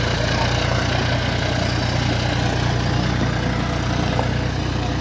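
Tractor diesel engine running steadily at idle. The sound cuts off abruptly near the end.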